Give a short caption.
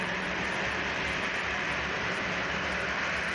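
Boeing 737-700 jet engines running at taxi power, a steady jet hum and hiss as the airliner taxis in toward its stand.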